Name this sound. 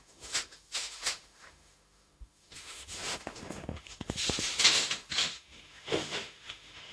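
wood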